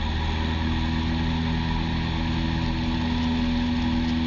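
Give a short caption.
Cessna 172 SuperHawk's engine and propeller during a touch-and-go: first an uneven, rough noise at low power as it rolls on the grass strip.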